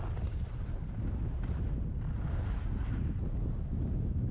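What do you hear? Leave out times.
Wind rushing over a GoPro Hero 10's microphone while skiing downhill, a steady low buffeting. Over it come several hissing surges as the skis scrape across packed snow in turns.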